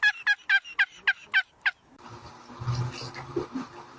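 Wild turkey gobbling: a rapid run of about eight loud calls, each dropping in pitch, roughly four a second, that stops about two seconds in.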